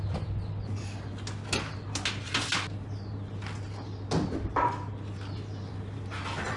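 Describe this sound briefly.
Irregular clicks, knocks and scrapes of hand work on metal and plastic parts.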